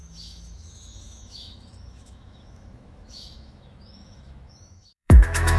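Birds chirping and whistling in short rising and falling calls over a faint low steady rumble. After a brief silence, about five seconds in, a deep house track cuts in much louder with a kick drum beat.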